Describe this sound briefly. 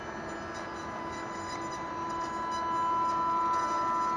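Biesse Rover A 5-axis CNC router machining wood.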